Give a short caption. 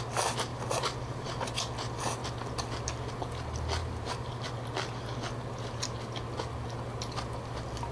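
Close-up sounds of eating phở: slurping rice noodles and chewing them with raw bean sprouts, with small wet mouth clicks.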